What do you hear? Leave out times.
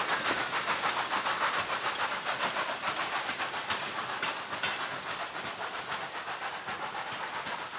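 Steam locomotive 414.096 pulling a train of coaches away from a station: rapid exhaust beats and steam hiss mixed with the rattle of the coaches on the rails, fading gradually as the train moves off.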